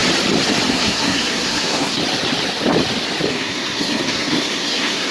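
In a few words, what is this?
wind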